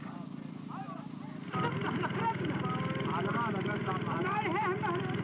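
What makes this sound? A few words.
voices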